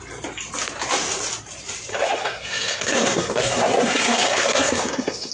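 A flock of domestic pigeons flapping their wings and scuffling as they feed, in a string of short rustling bursts that are loudest from about two and a half to four and a half seconds in.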